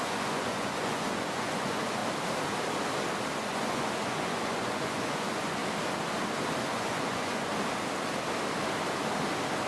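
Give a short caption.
Mountain creek rushing steadily over rocks.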